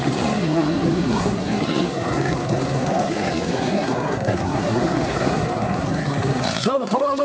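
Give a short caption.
Several V8 demolition-derby car engines revving at once, their pitches rising and falling in long, overlapping sweeps.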